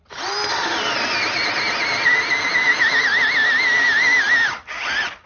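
AEG BSB18G3 18-volt cordless drill in first gear, driving a 40 mm self-feeding auger bit into a thick wooden beam. The motor whine drops in pitch and then wavers as it labours, cuts off near the end, and gives one brief second burst. The drill is stalling: the heavy bit is too much load for it.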